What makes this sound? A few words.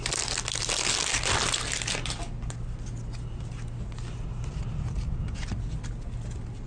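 card pack wrapper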